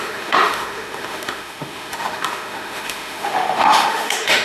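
Hard plastic cover being pushed onto a TV aerial's dipole terminal box. There are a few sharp clicks and knocks, one about half a second in and a quick cluster near the end, with faint handling rustle between.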